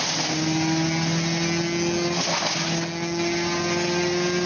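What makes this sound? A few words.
wood chipper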